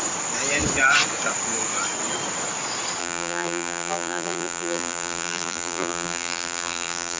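Steady high-pitched drone of insects singing. Faint distant voices come in about halfway through.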